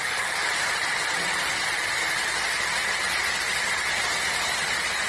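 Steady stream of water pouring from a crane's clamshell grab bucket and splashing on wet concrete, with the crane's engine idling underneath.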